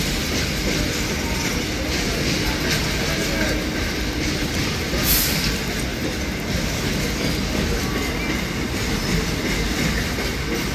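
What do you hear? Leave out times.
Steady low rumble of trains at a railway platform.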